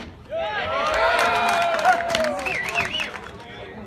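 A single sharp pop as a pitched baseball smacks into the catcher's mitt, followed about half a second later by several people shouting and cheering at once for a couple of seconds, then dying down.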